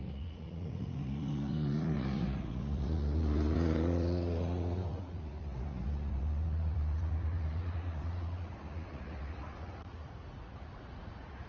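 Road traffic passing close by: a car accelerating past with its engine rising in pitch over a few seconds, then a lower steady engine hum that gives way to general traffic noise.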